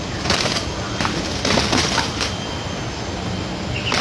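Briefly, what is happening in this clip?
Two red junglefowl roosters fighting.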